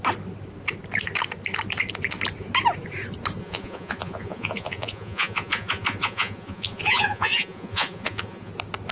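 Budgerigar chattering: rapid dry clicks mixed with short warbling chirps.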